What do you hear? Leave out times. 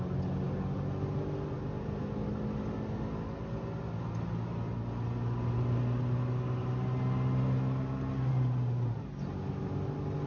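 Trabant 601's two-stroke, two-cylinder engine heard from inside the car as it pulls away and accelerates.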